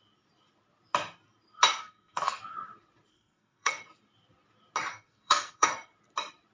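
Metal spoon clinking against a glass bowl while fruit salad is stirred: about nine short, sharp clinks at uneven intervals.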